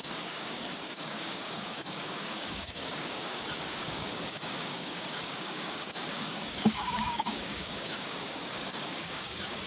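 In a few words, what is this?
hummingbird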